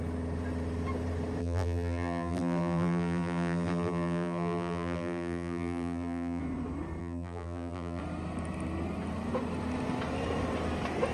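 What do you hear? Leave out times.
John Deere compact track loader's diesel engine running steadily under load as it lifts a stack of large square hay bales, with a whine that wanders up and down in pitch.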